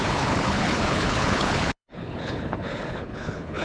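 Steady rushing noise of a fast-flowing mountain river, cut off suddenly about halfway through. A quieter hiss with soft, irregular taps follows.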